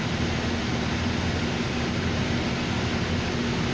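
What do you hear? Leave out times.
Cabin noise inside a New Flyer D40LFR diesel transit bus: the engine and ventilation give a steady, even drone with a constant low hum.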